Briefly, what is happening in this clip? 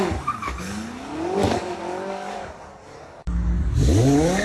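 A BMW F90 M5's twin-turbo V8 revved and blipped several times, its pitch rising and falling, as the car pulls away.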